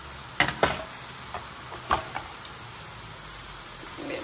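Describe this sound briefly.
Fish frying in a pan on the stove: a steady sizzle.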